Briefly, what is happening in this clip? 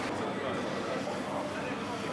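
Fire engine running loud and steady, a constant engine noise with no siren.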